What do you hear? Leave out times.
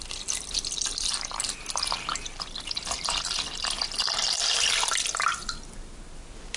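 Water poured in a steady stream from a glass measuring jug into an Instant Pot's stainless steel inner pot over chunks of meat.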